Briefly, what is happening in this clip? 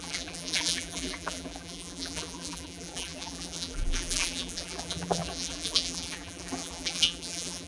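Water splashing and dripping in short, irregular splashes.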